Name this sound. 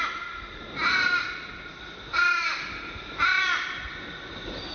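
crow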